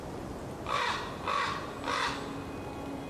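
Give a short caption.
A crow cawing.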